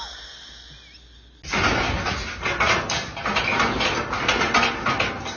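Black metal bar gate rattling and clanking in a fast, dense run as an animal climbs and shakes it, starting about two seconds in.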